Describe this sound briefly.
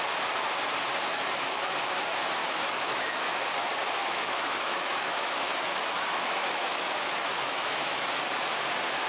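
Steady, loud rushing of the thin sheet of water pumped up the padded slope of an artificial surf-wave ride, unbroken throughout.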